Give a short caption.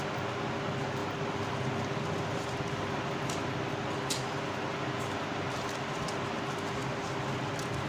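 Steady background hum with one constant tone, over which orange paper strips faintly rustle and tick as they are woven through a slit paper fish.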